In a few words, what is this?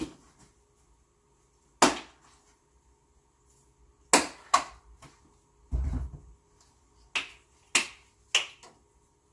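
kitchen containers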